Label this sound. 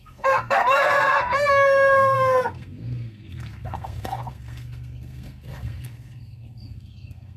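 rooster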